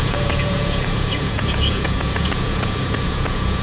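Steady low drone of a Piper Navajo's twin piston engines heard inside the cockpit during the landing, with scattered light clicks and a faint thin hum.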